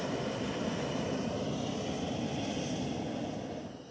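Hot air balloon's propane burner firing in one long blast, heard close from the basket, tailing off near the end.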